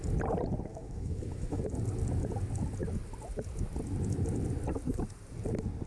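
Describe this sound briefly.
Underwater rumble and crackling of water moving around a GoPro worn on a full-face snorkel mask while snorkeling, muffled by the camera housing.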